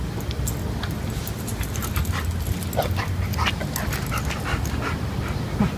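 Young dog panting in short, quick breaths.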